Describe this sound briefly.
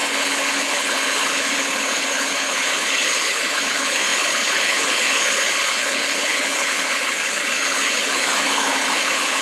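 Electric beater switched on and running steadily.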